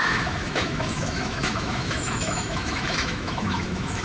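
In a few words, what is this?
hand claps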